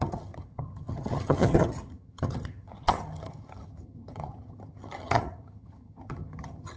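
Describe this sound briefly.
Takeout food being unpacked from a paper bag.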